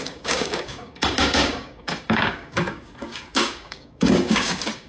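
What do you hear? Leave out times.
Crinkling aluminium foil and short tapping handling noises.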